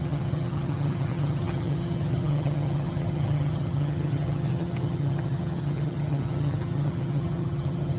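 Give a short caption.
Diesel engine of a Sany SY500H crawler excavator running at a steady idle, a low even hum.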